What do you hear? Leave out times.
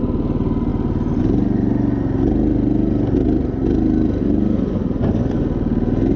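Predator 212 single-cylinder engine on a Craftsman GT5000 garden tractor running under load as the tractor is driven. Its note rises and falls several times with throttle and load.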